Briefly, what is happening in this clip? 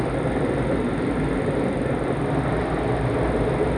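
Automatic car wash running over the car, heard from inside the cabin.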